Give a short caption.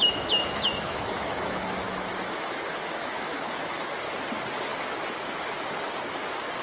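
Steady rain falling on leaves, an even hiss throughout.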